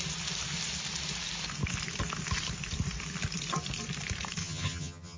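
Whole potatoes sizzling in hot oil in a frying pan, with several sharp knocks as they are turned with a wooden spatula and lifted out. The sizzle stops about four and a half seconds in.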